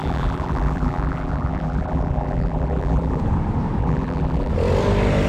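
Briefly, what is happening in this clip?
Road traffic: motor vehicles running and passing.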